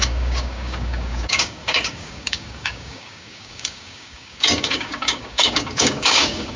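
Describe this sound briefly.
Irregular metallic clicks and clanks from bolts, nuts and washers being handled and fitted by hand onto a steel sawmill frame bracket. There are a few clicks, a short pause.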